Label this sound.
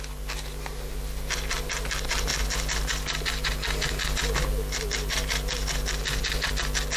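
felting needle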